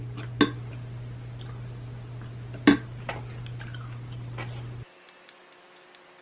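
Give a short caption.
Metal spoon clinking and scraping in a glass mug of yogurt and granola, irregular sharp clinks, a few of them loud.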